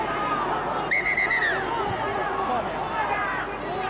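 Stadium crowd murmuring and chattering, with a single sharp whistle blast just under a second long about a second in, a steady high tone that dips slightly in pitch as it stops.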